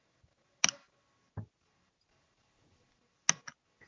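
A few faint computer mouse clicks over near silence: one about a second in and a quick pair near the end, with a duller low knock in between.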